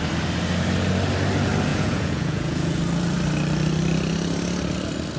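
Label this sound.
excavator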